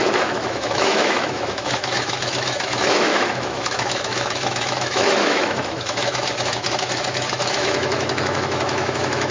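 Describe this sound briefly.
A 1970 400 small-block Chevy V8 fires on the starter button and runs at a fast idle.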